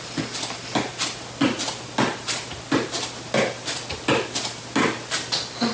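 Hands tapping alternately on the shoulders and back down on a foam exercise mat during plank shoulder taps: soft, faint taps about every two-thirds of a second.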